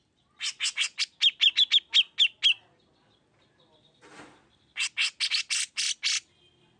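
Grey-cheeked bulbul (cucak jenggot) calling in two runs of rapid, harsh chattering notes: about eleven in the first run, then a pause, then about eight more a couple of seconds later.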